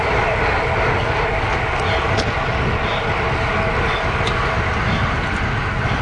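Wind rushing over the microphone of a camera riding along on a racing bicycle at speed, a steady low rumble with a few faint clicks.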